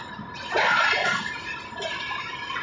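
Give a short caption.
Passenger coaches of a departing train rolling slowly past on the track: irregular clanks and rattles from wheels and couplings, with a steady high tone underneath.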